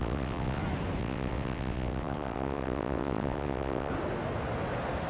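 Beach ambience: a steady wash of surf with wind rumbling on the microphone.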